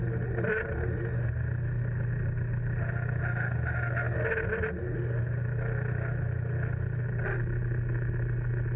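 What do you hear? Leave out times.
Metal lathe running steadily with a constant motor hum while it turns a velocity stack in the chuck.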